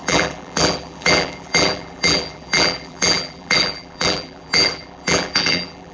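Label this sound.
hammer on anvil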